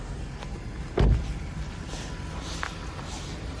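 A car door being shut: a single loud thump about half a second in, over a steady low background rumble.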